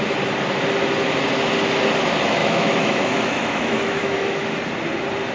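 Steady mechanical noise with a hum that comes and goes, easing off slightly near the end.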